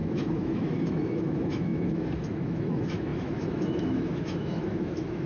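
Wind buffeting the microphone aboard a moving boat: a steady, loud, low rumble, with a few faint ticks scattered through it.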